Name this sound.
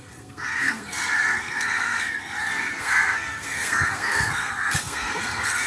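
birds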